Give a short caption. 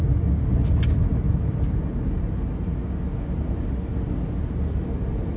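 Steady low rumble of a car being driven, engine and tyre noise heard from inside the cabin, swelling a little now and then.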